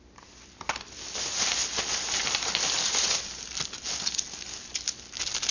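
Plastic and card packaging of nail sticker packs crinkling and rustling as they are handled and shuffled, starting about half a second in. The rustle is heaviest for a few seconds, then breaks into scattered crackles and clicks.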